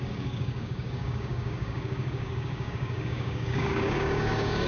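City street traffic: a motor vehicle engine runs low and steady, then grows louder near the end as a vehicle accelerates or passes close by.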